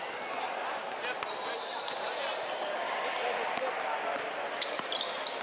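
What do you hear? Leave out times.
Indoor basketball game: a ball bouncing on a hardwood court and short sharp knocks of play, under steady, indistinct chatter from players and spectators in a large hall.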